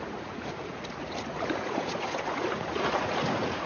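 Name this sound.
sea water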